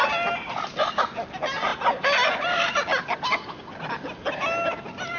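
Domestic chickens clucking and squawking in a rapid string of short calls as they are chased and cornered. A single longer call falling in pitch opens it.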